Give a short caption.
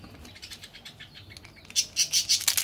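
Candy-coated chocolate buttons rattling out of a plastic gift tube into a palm.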